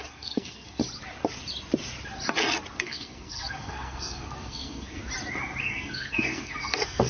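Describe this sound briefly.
Birds calling: several bouts of rapid warbling calls over a steady run of short, high chirps, with scattered sharp clicks.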